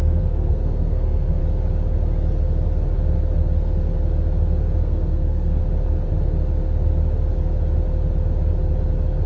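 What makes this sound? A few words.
car engine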